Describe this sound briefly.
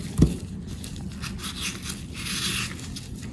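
Ripe mango being cut and its chunks set down on a ceramic plate: about ten irregular sharp knocks and taps, some in quick pairs.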